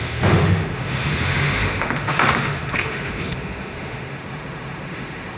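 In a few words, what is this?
piston ring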